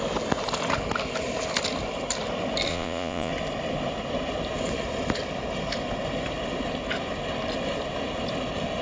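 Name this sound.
fish splash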